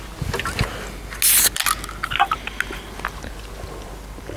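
An aluminium can of hard seltzer cracked open: a short, sharp hiss about one and a half seconds in, followed by a few light clicks and handling sounds of the can.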